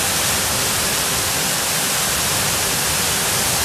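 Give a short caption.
Steady rushing of a waterfall, water pouring over rock into a pool.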